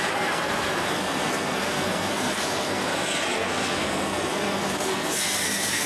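Steady, loud machine noise from a robotic cutting and finishing cell for a car dashboard, with a faint hum, a few light ticks, and a brief high hiss near the end.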